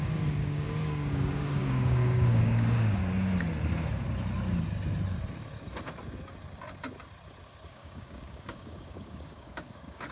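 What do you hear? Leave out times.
Toyota LandCruiser HZJ75's 4.2-litre diesel straight-six working under load, towing a trailer up a soft sand hill.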